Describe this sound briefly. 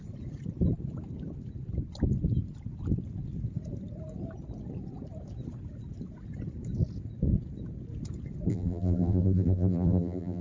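Lake water lapping and sloshing against shoreline rocks.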